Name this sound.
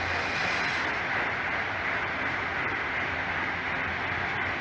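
freight train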